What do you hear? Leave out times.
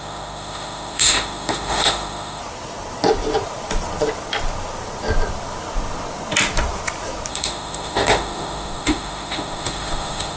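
Plastic K'nex rods and connectors clicking as they are snapped together by hand, with irregular sharp snaps and light handling of the pieces.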